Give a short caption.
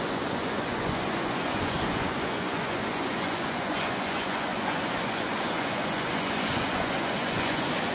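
Steady wash of ocean surf mixed with wind noise on the microphone.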